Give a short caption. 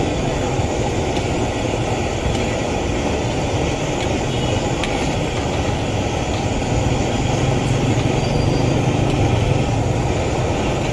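Steady sizzling of potato pakoras deep-frying in a large karahi of hot oil, over a steady low rumble.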